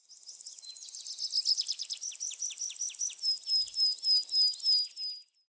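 A bird chirping: a run of quick, high chirps that starts faint, grows louder, and settles into a steady string of about three notes a second before stopping near the end.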